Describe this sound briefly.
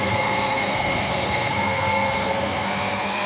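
Electric hand mixer running, its twin beaters whipping thick caramel sauce in a glass bowl.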